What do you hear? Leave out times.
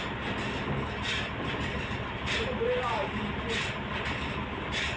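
Forklift engine running while it lifts and moves logs.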